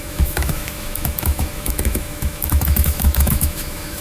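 Typing on a computer keyboard: an irregular run of key clicks that starts about half a second in and stops shortly before the end.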